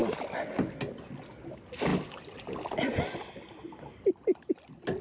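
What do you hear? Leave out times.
Water splashing and sloshing beside a boat's hull as a hooked banjo shark (fiddler ray) is brought to the surface and scooped into a landing net.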